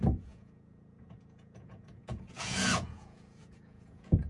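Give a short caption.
A power drill running in short trigger bursts.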